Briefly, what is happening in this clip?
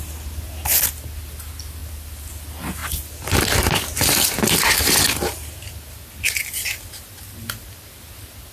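Small packaged fireworks and their plastic wrapping being handled.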